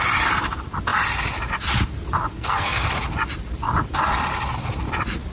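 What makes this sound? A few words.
marker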